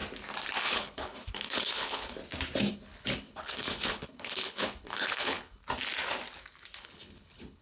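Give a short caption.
Crunchy slime studded with small beads being squeezed, kneaded and stretched by hand, giving irregular crackling and crunching.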